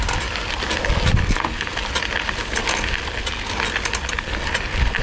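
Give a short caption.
Mountain bike being ridden over rough trail: a steady crackle of tyres on gravel and rock, with many small clicks and rattles from the bike.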